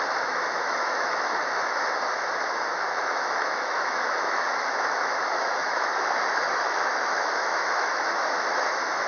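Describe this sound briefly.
Steady loud rushing of a tour boat under way, wind and water noise on the microphone, with a faint low engine hum underneath.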